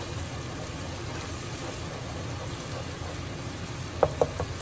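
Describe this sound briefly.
Dal and onion-tomato masala frying in a pot on a gas burner while a wooden spoon stirs it, with two quick runs of knocks as the spoon hits the pot.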